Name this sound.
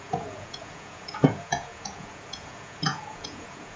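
computer mouse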